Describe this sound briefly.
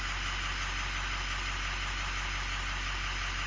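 Ford 6.0 L Powerstroke V8 turbodiesel idling steadily while still cold, coolant at only about 100 degrees, running evenly.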